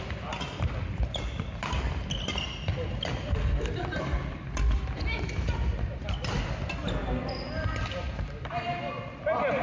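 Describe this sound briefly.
Badminton play on a sports-hall court: sharp racket strikes on the shuttlecock at irregular intervals, with shoe squeaks and footfalls on the wooden floor. People talk in the background.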